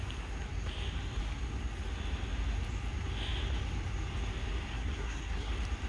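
Distant Norfolk Southern freight train with GE diesel locomotives approaching: a low, steady rumble that slowly grows louder.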